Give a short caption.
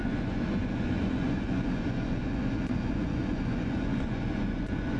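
Boeing 767-300ER cabin on final approach: the steady, loud noise of jet engines and rushing air heard from inside.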